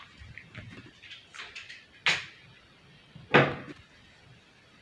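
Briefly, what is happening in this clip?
A few soft taps and rustles.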